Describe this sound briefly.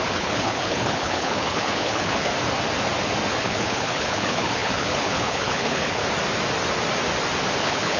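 Imose Falls (Imose-no-taki) waterfall rushing: a loud, steady, even hiss of falling water.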